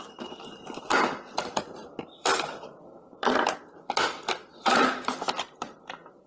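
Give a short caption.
Hands working a screwdriver in the screws of a white plastic hand mixer's housing and handling the casing: irregular clicks, scrapes and knocks of plastic and metal tools against each other and the table.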